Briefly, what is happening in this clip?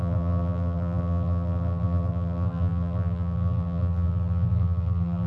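2016 Subaru WRX's turbocharged 2.0-litre flat-four engine starting through a freshly fitted Nameless axle-back exhaust with a 4-inch muffler. It catches.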